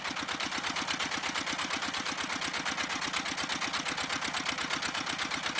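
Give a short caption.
Small engine running steadily with a fast, even chugging, driving a belt-driven puffed-snack extruder while it pushes out puffed snack sticks.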